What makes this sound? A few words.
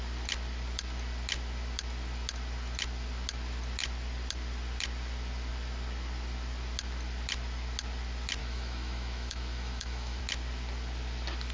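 mouse click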